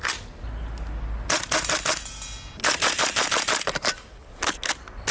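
Tokyo Marui CQBR Block 1 gas blowback airsoft rifle firing two short full-auto bursts, each a rapid string of sharp clacks, about a dozen a second, from the bolt cycling. A few single clacks come before the first burst and near the end.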